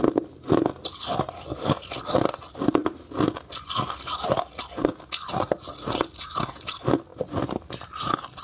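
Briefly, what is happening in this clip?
Hard ice being bitten and chewed close to a clip-on microphone: a rapid, irregular run of sharp crunches and cracks as the ice breaks between the teeth.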